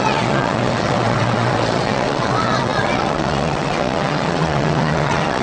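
Steady outdoor background noise with faint distant voices, a low steady hum and a few short high-pitched calls.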